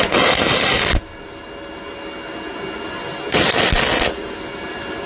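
Stick welding arc from a Paton ECO 200 inverter, crackling in two short bursts: about a second near the start, then just over half a second about three and a half seconds in. Each time the arc is struck and soon goes out.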